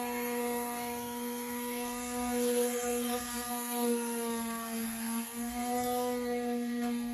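Handheld electric sander running at a steady speed, a constant motor whine, as it sands the chrome bumper of a GMC Sierra pickup to prepare it for primer and paint.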